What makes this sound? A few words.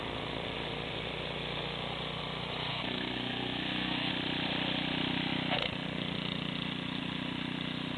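snowblower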